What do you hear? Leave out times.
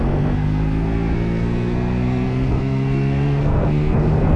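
Yamaha Tracer 9's three-cylinder engine pulling steadily, its note rising slowly as the bike gathers speed.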